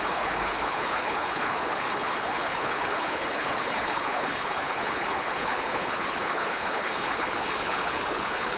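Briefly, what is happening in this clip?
Muddy floodwater rushing along a street and past parked cars, a steady, unbroken rush of running water.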